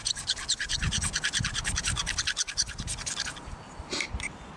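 Steel striker scraping a magnesium fire-starter block in fast, even strokes, about seven a second, shaving magnesium into a tinder nest; the scraping stops about three and a half seconds in. Two short, sharp scrapes follow as the striker is drawn along the flint strip.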